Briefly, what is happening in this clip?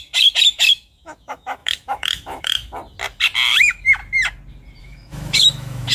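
Javan myna (jalak kebo) singing: a few sharp calls.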